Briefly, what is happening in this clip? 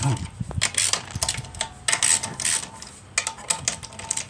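A hand ratchet clicking and metal clinking as the wheel's lug nuts are undone by hand, without power tools.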